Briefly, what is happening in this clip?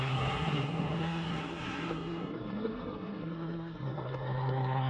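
Motorcycle engine running as the bike rolls along a gravel track, its pitch stepping up and down a few times as the revs change.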